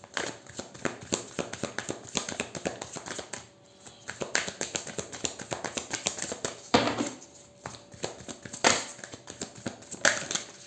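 Tarot cards being shuffled and handled: long runs of rapid, light papery clicks, broken by three sharper slaps in the second half as cards are flicked or laid down.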